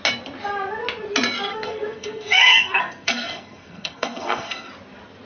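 A metal spoon clinks and scrapes against a kadhai as a tempering of whole red chillies and spices is stirred in hot oil, with several sharp clicks. Over it a high-pitched, wavering voice-like call rises and falls, loudest about two seconds in.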